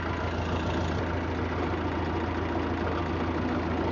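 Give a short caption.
Farm tractor engine running steadily at an even speed.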